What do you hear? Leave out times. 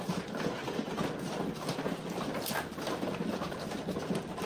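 Mahjong tiles clattering and clicking against each other and the table.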